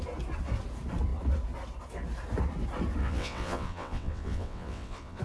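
Golden retriever play-wrestling with a person: the dog panting and scuffling, with irregular thumps of paws and feet on the floor.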